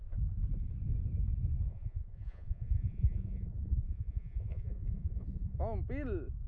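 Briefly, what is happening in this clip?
Wind buffeting the microphone on an open boat at sea: a loud, steady low rumble.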